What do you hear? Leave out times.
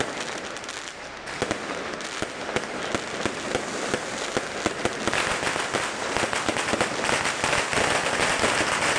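An aerial fireworks display.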